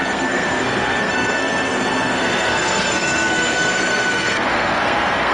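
Jet aircraft noise: a steady rush with several high, steady whining tones. About four and a half seconds in, the whine cuts off abruptly and the steady noise of city street traffic takes over.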